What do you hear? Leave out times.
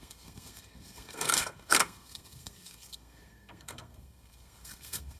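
Short rustling and scraping handling noises from gloved hands and a pair of pliers.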